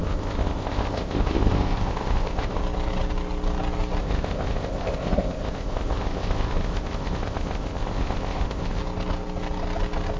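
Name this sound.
room tone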